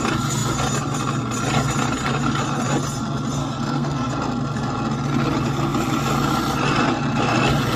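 Drill press motor running steadily while a 15/64-inch bit bores headlight peg holes into a wooden block.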